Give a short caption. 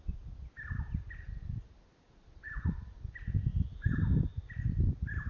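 Birds calling.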